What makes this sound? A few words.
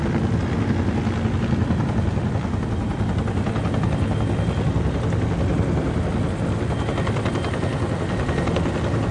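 engine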